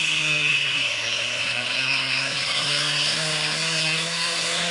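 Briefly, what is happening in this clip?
Hot farm class pulling tractor's turbocharged diesel engine running hard under load as it drags the weight-transfer sled. A high whine sits over the engine note.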